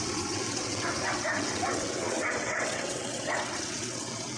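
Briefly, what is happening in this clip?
Food deep-frying in a large iron kadai of hot oil: a steady sizzle with frequent crackles and pops.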